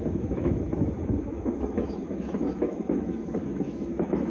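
Many distant fireworks and firecrackers going off at once, a steady crackling rumble with a few sharper pops standing out, two of them close together near the end.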